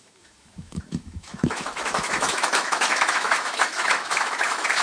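Audience applauding, beginning about one and a half seconds in after a few soft thumps, and holding steady.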